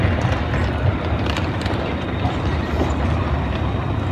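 A tram running away along the rails: a steady low rumble that slowly fades as it recedes, under general street noise.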